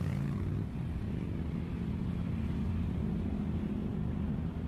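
Busy road traffic: motorcycle engines and a tanker truck's engine running in a steady mix of engine noise.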